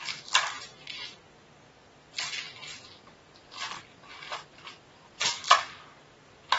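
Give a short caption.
Kittens at play making faint, scratchy scuffles and rustles, in about six short irregular clusters.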